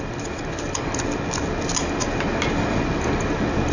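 Light, irregular metal clicks and scrapes of a flathead screwdriver working against the steel bolt of a .22 bolt-action rifle as a small part is pried off, with a quick flurry of clicks near the end.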